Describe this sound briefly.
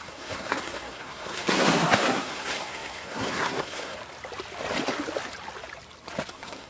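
Small waves washing onto a beach shore.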